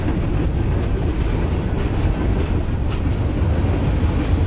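Freight cars rolling past close by, among them a centerbeam flatcar, a tank car, a covered hopper and a boxcar: a steady rumble of steel wheels on the rails, with occasional clicks over the rail joints.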